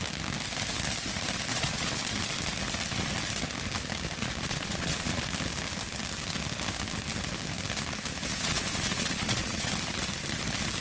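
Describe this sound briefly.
Headless Horseman firework fountain burning.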